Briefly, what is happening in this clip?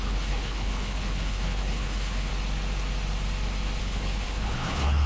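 Bus engine heard from inside the cabin.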